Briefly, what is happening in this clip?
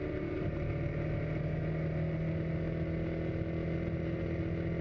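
Motorcycle engine running at speed, its revs rising and falling again and again.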